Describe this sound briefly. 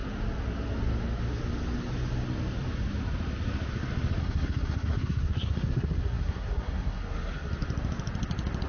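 Street traffic: motorcycle and car engines running and passing.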